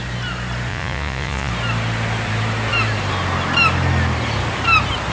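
Many small birds chirping in short, quick calls, over the low steady hum of an engine that stops about three-quarters of the way through.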